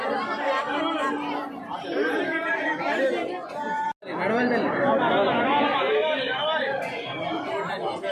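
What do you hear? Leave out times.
Crowd of many people talking at once, a dense babble of overlapping voices.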